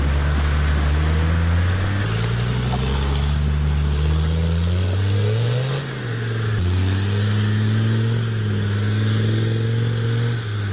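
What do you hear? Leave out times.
Land Rover Defender 90's engine revving up and easing off again and again while it is driven through deep muddy ruts and a water hole. The pitch rises and falls in repeated swells, dropping low several times.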